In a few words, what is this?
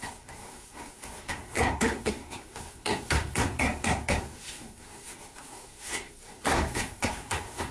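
dough patting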